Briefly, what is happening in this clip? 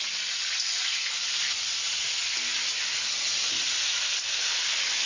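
Pieces of pointed gourd frying in hot oil in a pan: a loud, steady sizzle, with a utensil stirring and scraping now and then.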